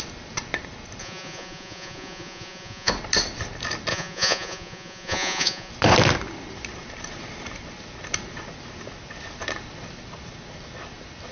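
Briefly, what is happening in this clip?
Socket ratchet clicking in short runs while loosening the VTEC solenoid bolts on a cylinder head, with small metal clinks of bolts and tools set down.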